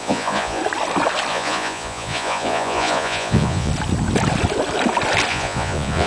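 Canoe paddles dipping and stroking in lake water, faint, with small splashes and ticks. Wind rumbles on the microphone from about halfway through.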